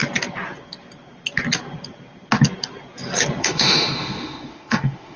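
Scattered sharp clicks and taps from operating a computer's mouse and keyboard, in small irregular groups.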